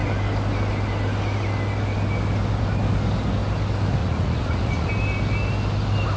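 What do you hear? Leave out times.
Forest ambience: small birds chirping and trilling at intervals over a steady hiss and a low steady hum.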